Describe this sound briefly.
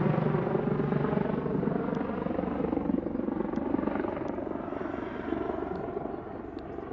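A low-flying aircraft passing overhead.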